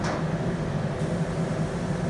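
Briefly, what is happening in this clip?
Steady mechanical hum with a low drone and a few steady tones above it, unchanging throughout, with a few faint clicks.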